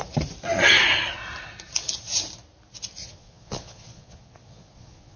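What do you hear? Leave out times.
Comic books being handled and shuffled: short papery rustles with a few light knocks, coming in scattered bursts.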